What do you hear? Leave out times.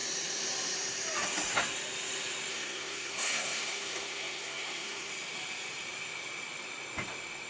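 Passenger train running, heard from an open carriage window: a steady rushing hiss of air and wheels with a faint steady hum.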